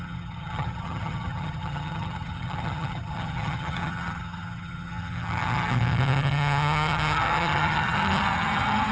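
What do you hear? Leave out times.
Onboard sound of a TKM Extreme racing kart's two-stroke engine running hard in a pack.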